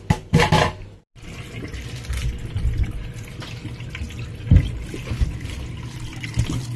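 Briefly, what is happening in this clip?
Tap water running into a stainless steel sink while a whole pineapple is rubbed and turned under it, with a few sharp knocks.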